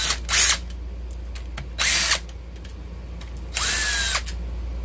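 DeWalt cordless power driver with a socket spinning out the bolts that hold the exhaust rocker shaft on a Honda J32A2 cylinder head, in about four short runs, its motor whine rising as it spins up.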